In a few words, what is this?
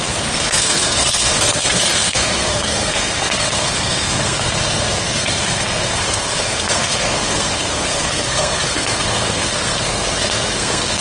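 rain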